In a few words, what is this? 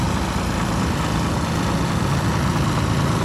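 truck engine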